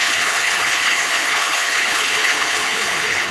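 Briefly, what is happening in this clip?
A few light knocks and clicks from handling the jar.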